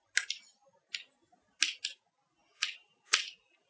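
Chalk tapping and scratching on a blackboard while words are written: a faint string of short, sharp clicks, about seven of them, at uneven spacing.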